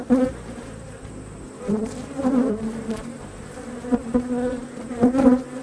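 Honeybees buzzing in flight around an opened hive, several passing close to the microphone and swelling louder then fading, about four times, over a steady hum from the colony. The bees are stirred up and defensive, stinging the beekeeper.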